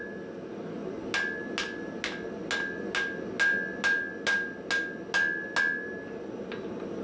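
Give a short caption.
Hammer blows on red-hot steel on an anvil, forge-welding a stacked Damascus billet into one piece.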